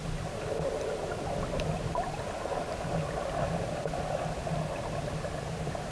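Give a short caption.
Muffled underwater ambience picked up by a submerged camera: a steady low water noise that swells and fades.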